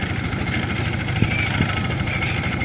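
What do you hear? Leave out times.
Boat engine running steadily while the boat is under way.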